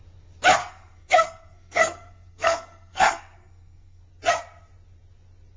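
Border Collie puppy barking: seven short, sharp barks at uneven intervals over about five seconds, then a pause.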